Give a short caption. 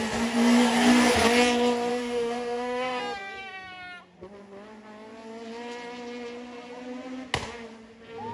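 Rally car engine revving hard and changing gear, its pitch climbing and dropping in two long runs with a brief lull between, as the car works up to and through a hairpin; tyres squeal on the bend.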